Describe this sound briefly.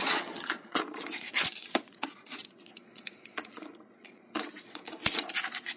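A loose steel clock mainspring being worked off its brass great wheel arbor by hand: irregular metallic clinks, clicks and scrapes as the spring coils rub and knock against metal.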